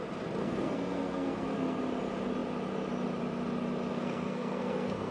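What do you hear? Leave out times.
Walk-behind concrete laser screed's engine running steadily as the machine screeds wet concrete.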